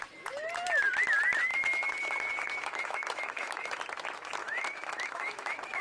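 Small audience applauding with scattered hand claps. A brief cheer comes about half a second in, then a long high whistle, and shorter rising whistles near the end.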